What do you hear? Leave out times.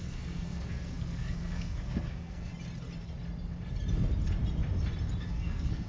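Outboard motor of a small aluminium boat running at low speed.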